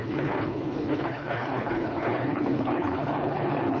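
Hexbug bristle bot's vibration motor buzzing steadily as it crawls over a board of laser-cut acrylic pieces, with a light rattle from the plastic.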